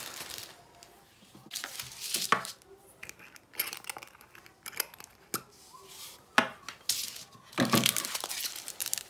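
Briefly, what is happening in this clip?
Plastic packaging crinkling and tearing as it is handled and opened by hand, in irregular bursts, with occasional small clicks and knocks of glass jars and metal screw lids.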